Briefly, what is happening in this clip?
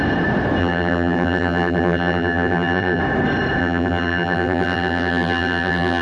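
Amtrak ACS-64 electric locomotive and its train rolling in along the platform track, steel wheels squealing on the rails with steady high-pitched tones over a loud rumble.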